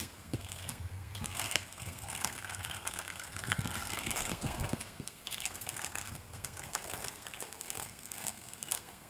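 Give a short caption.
Two kittens scuffling and pawing on a quilted bedspread, their claws scratching and rustling the fabric with small clicks as they bat at a battery-powered flower cat toy.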